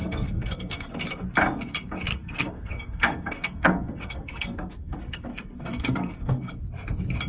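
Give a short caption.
Large steel pipe wrench turning a 3-inch stainless steel 90-degree elbow onto threaded pipe.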